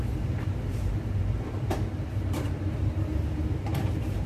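A sharp knock as a wooden rolling pin is set down on a silicone baking mat, followed by a few lighter knocks and taps of utensils being handled, over a steady low hum.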